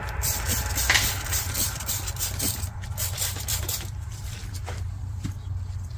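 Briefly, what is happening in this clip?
Hand-held trigger spray bottle squirting all-purpose cleaner onto the engine bay: several short hissing sprays.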